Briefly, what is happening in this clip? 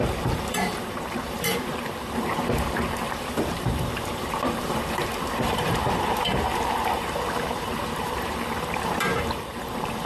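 Pork chunks frying in lard in an enamelled cast-iron Dutch oven: a steady sizzle, with a slotted metal spatula scraping and clicking against the pot about a dozen times as the meat is turned to brown its other side.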